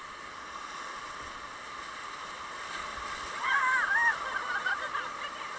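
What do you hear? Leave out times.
Steady rush of river rapids around an inflatable raft.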